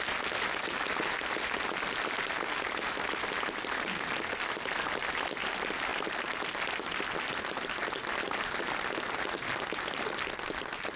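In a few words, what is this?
applause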